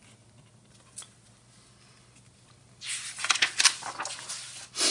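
Sheets of paper rustling and sliding over each other on a desk as a worksheet page is lifted off and swapped, in a run of scratchy swishes starting about two and a half seconds in and lasting about two seconds.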